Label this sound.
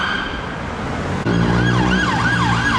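siren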